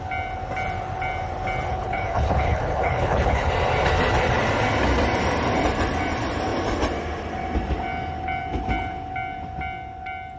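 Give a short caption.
JR Hokkaido H100 series (DECMO) diesel railcar passing.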